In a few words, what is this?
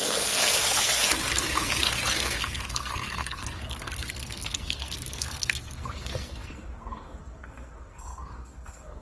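turkey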